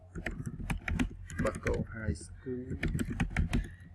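Typing on a computer keyboard: a quick, irregular run of key clicks as two short lines of text are entered, the hardest strokes near the end.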